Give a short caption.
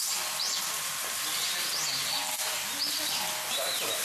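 Small birds chirping: short high calls at irregular moments over faint outdoor ambient noise.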